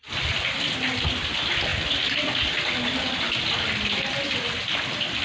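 Steady rain falling and pattering on the ground, a dense hiss of many small drop ticks, starting abruptly just after the beginning.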